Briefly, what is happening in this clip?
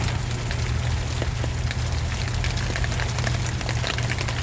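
Rain falling steadily, pattering on the plastic sheeting right over the microphone, with a steady low rumble underneath.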